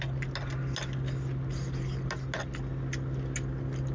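Cooked shellfish clicking and clattering as they are sorted in a metal pot by hand and with chopsticks: several sharp clicks of shell on shell and metal, over a steady low hum.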